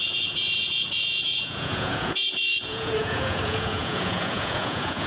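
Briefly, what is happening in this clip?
Dense road traffic with engines running, cut through by a loud, high-pitched vehicle horn.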